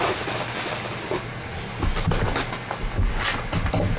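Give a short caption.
Foil trading-card pack wrappers crinkling and tearing as packs are opened by hand.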